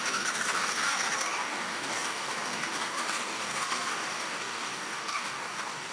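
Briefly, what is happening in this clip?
Model railway train running around the layout out of sight: a steady whirr of the locomotive's motor and its wheels running on the track, getting a little louder and quieter as it goes round.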